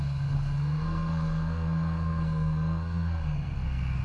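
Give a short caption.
Kawasaki Ultra 150 jet ski's two-stroke three-cylinder engine running under way, its engine speed stepping up and down several times.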